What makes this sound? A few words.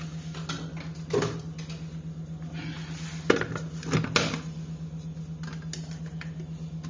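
food chopper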